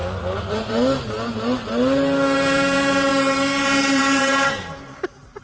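Snowmobile engine revved in short, wavering blips as the sled is worked free of a snowy ditch. About one and a half seconds in it is held at steady high revs as the sled drives up and out, then drops off quickly near the end.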